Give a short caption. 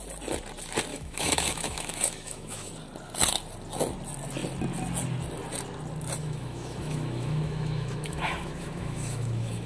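Close-up eating sounds.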